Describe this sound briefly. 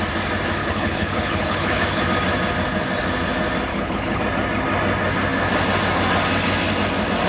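Diesel freight locomotive D-2352 running under power as it approaches and passes, its engine hum growing steadily louder.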